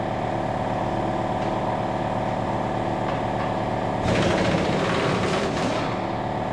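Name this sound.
air compressor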